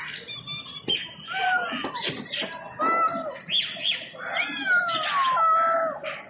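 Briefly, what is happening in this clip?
Kittens mewing over and over.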